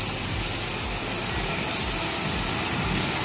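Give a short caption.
Heavy rain pouring steadily onto a concrete rooftop, a dense even hiss.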